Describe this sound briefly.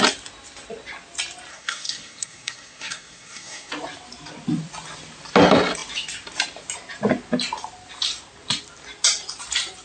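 Irregular clicks and knocks of tableware while people eat samosas and drink chai: clay kulhad cups and plates being handled and set down.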